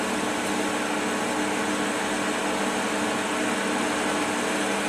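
Metal-turning lathe running at a steady speed: motor and headstock hum with a few steady tones, while the tool takes a turning cut along a metal part.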